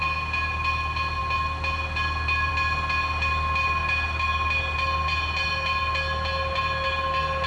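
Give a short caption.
Pennsylvania Railroad 'Doodlebug' motor car no. 4666 pulling away along the track: a steady low engine rumble with a steady whine above it, growing slightly louder over the stretch.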